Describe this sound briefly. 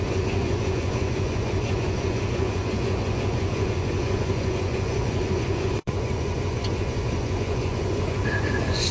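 Passenger train running slowly, a steady low engine hum and rolling rumble heard from an open carriage window.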